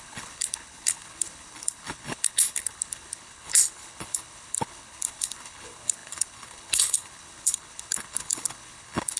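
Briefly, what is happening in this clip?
Steel lock pick and tension wrench working the pins of a five-pin rim cylinder with a Yale keyway: light, irregular metallic clicks and scrapes as the pins are lifted and set one by one.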